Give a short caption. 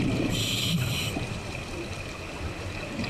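Scuba diver breathing through a regulator underwater.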